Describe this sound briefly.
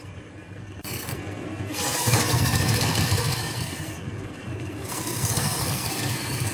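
Wood lathe running with a steady low hum while a hand-held turning tool cuts a spinning wooden vase blank, making a rough shaving hiss. The hiss breaks off briefly several times as the tool is lifted from the wood.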